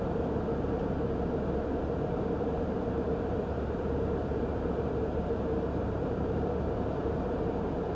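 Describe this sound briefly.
Steady road and engine noise heard inside a moving car.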